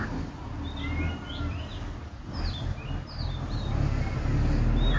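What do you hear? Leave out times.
Birds calling in the background: series of three to five short harsh calls in a row.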